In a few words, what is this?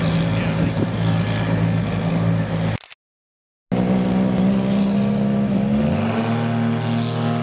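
race car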